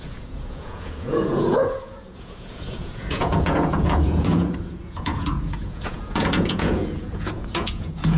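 A dog barking repeatedly, the barks packed into the last six seconds or so.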